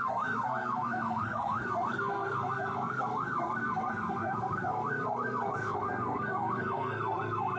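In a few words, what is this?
siren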